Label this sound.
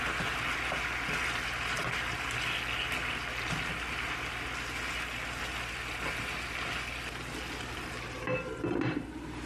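frying food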